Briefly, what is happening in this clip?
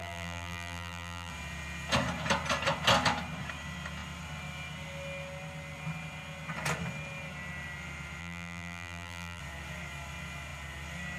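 Daewoo 130W-V wheeled excavator's diesel engine running steadily under working load, with a wavering higher tone over it. Four clusters of sharp knocks and scrapes come as the bucket digs into the soil.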